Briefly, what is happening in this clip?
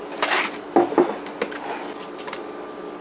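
Metal bundt pan and foil-covered plate handled as a flan cake is flipped and the pan lifted off.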